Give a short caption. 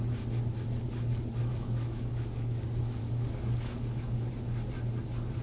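Steady low machine hum that holds at one pitch without change.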